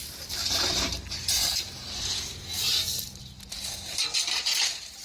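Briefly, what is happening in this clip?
Steel shovel scraping along a dump trailer's metal bed and throwing gravel out, in repeated scrapes and rattles of loose stone over a steady low hum.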